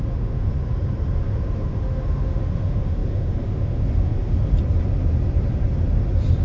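Steady low rumble of a car's road and engine noise heard inside the cabin, driving at low speed in heavy expressway traffic.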